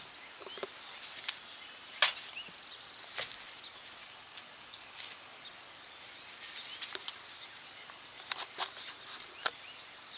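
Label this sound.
outdoor ambience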